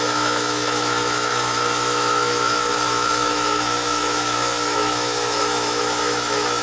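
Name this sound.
espresso machine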